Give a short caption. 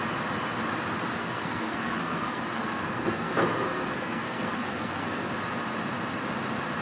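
Truck engine running steadily to power the truck's loader crane during a lift.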